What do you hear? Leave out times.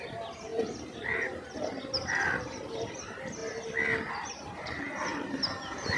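Crows cawing again and again, with other birds chirping among them.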